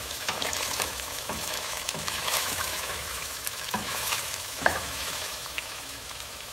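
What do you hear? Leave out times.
Cubed beef frying in rendered beef suet in a steel pot, a faint sizzle, while a wooden spoon stirs it with scattered scrapes and knocks against the pot.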